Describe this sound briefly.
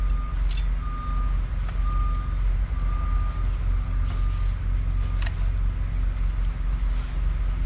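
A few sharp metallic clinks of steel tire-chain links and the chain tool as a cross chain is worked loose, over a steady low rumble.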